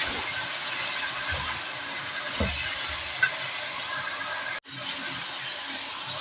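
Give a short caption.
A steel spoon stirring and scraping in an aluminium karahi of frying onions and green chillies, with sharp clinks against the pan.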